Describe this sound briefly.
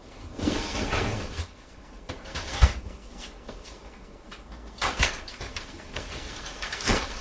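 Plastic mailer bag and paper wrapping rustling and crinkling as a parcel is opened by hand, in several separate bursts with a few soft knocks of the box being handled.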